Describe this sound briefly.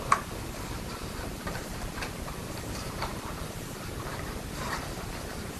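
Light, irregular clicks and crinkles of white cardstock being folded and pressed by hand as a small gift box's glued sides are stuck together.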